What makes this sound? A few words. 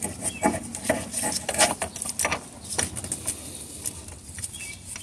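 metal parts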